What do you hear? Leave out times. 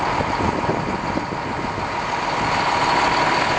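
2008 International 7600 plow truck's diesel engine idling steadily, with a steady whine over the rumble.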